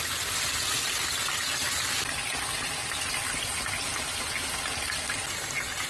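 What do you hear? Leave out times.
Cross-cut shank pieces (osso buco) sizzling in hot oil in a frying pan as they brown: a steady hiss full of small spitting crackles.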